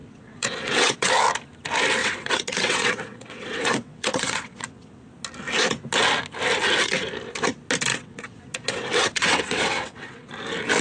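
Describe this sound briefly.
Tech Deck fingerboard on hard plastic cases: repeated sharp clacks as the small board is popped and lands, between short stretches of its wheels rolling and the deck scraping along the surface.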